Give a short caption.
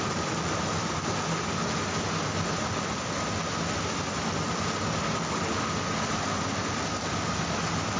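Heavy rain pouring down in a steady hiss onto a wet paved street, with a faint steady tone underneath.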